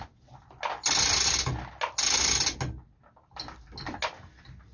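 Metal chain of an engine hoist rattling as it is worked by hand: two loud rattling pulls about a second apart, with scattered clicks and knocks around them.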